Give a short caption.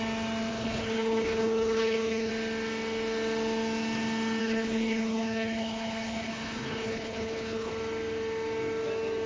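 Hydraulic carton baler's power unit running: the electric motor and hydraulic pump give a steady, pitched hum with a whine in the overtones.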